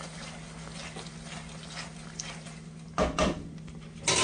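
A silicone spatula stirring macaroni through thick cheese sauce in a stone-coated frying pan, with a soft wet scraping, over a low steady hum. A little after three seconds in come two sharp clatters of kitchenware, and near the end a louder one.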